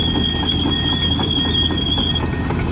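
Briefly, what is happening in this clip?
Komatsu PC400LC-8 hydraulic excavator's diesel engine running under load as the machine travels on its tracks.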